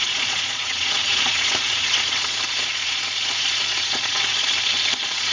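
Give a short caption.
Chum salmon steaks sizzling steadily as they fry in vegetable oil in a nonstick pan, with a few light clicks of a fork turning them.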